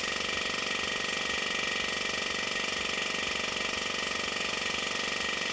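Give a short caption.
Piston air compressor running steadily, with a dense mechanical clatter and a steady high tone.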